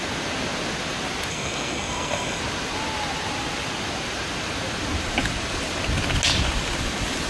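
Steady outdoor hiss. Near the end, a sharp click and a low rumble come in as a mountain bike rolls up close on the dirt and gravel track.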